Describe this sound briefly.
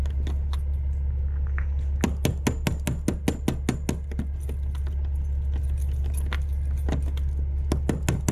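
A stubborn padlock and its keys rattling and clicking on a semi-trailer's rear-door lock handle as it is worked by hand.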